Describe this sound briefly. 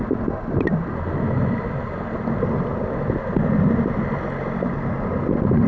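Muffled underwater noise picked up by a camera held just below the surface.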